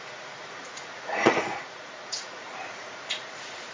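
Men chugging from bottles, with a short loud gasp for breath about one and a half seconds in, a few small clicks, and a sharp knock near the end as a green glass malt-liquor bottle is set down on the wooden table.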